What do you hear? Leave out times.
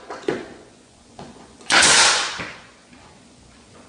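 Bostitch nail gun firing nails through stained wood crown molding to fasten it at the ceiling.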